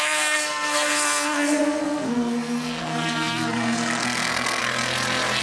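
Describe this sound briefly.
Endurance race car engines running hard as cars pass on the circuit.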